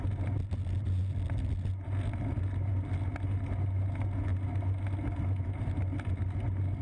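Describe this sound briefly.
Loud, steady low rumble of wind buffeting and road vibration picked up by a seat-post-mounted GoPro Hero 2 on a moving bicycle.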